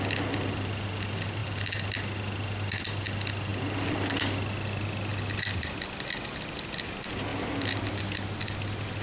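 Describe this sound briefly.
A plastic opening pick prying the cracked glass digitizer off a Huawei Y550 phone.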